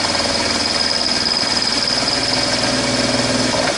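Milling machine running while an end mill takes a final light pass on the end of a connecting rod, bringing its wall to thickness. A steady high whine sits over a lower motor hum, and the lower hum drops away shortly before the end.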